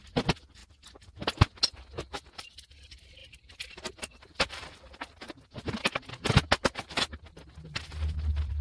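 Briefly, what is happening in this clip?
Busy clatter of hand tools and cordless power tools being picked up off a wooden workbench and put away, with many small knocks and clicks in quick succession.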